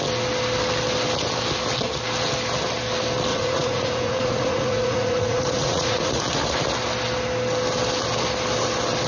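Vacuum cleaner running with a crevice tool, a steady motor whine under it, sucking crunchy debris off a rug: crackling and rattling as the bits go up the wand, with a few sharp clicks.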